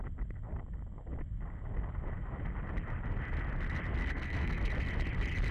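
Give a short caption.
BMW G 650 GS Sertão motorcycle under way, its single-cylinder engine running steadily, with wind rushing over the bike-mounted camera's microphone.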